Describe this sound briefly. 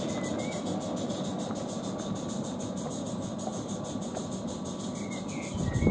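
Garden-railway train rolling past and away: a coal-fired Roundhouse Billy 16mm-scale live-steam locomotive's rapid, even exhaust beats slowly fading, over the clatter of small wagons running on the track.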